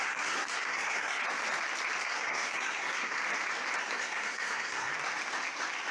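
Audience applauding, a dense clapping that slowly eases off toward the end.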